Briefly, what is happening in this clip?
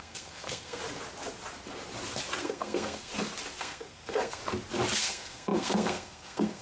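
Scrubbing on a snowmobile's aluminum tunnel.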